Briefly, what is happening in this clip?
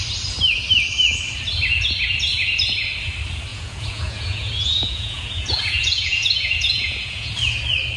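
Songbirds singing in woodland: a continuous run of short, quick chirps and trills.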